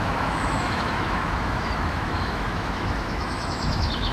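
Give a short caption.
Steady low rumble of city traffic.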